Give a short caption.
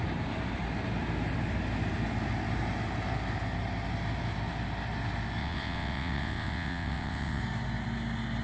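New Holland TX68 combine harvester running while harvesting barley, with a steady engine hum as it comes closer.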